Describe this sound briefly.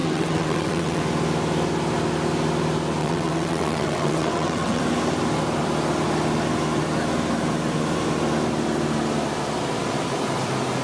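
Light propeller aircraft's engine and airflow droning steadily inside the cabin on the approach to landing.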